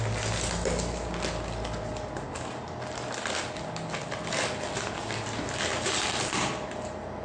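A white postal mailing envelope being torn open and handled by hand: a run of irregular ripping, crackling and crinkling, with the loudest rip about six seconds in.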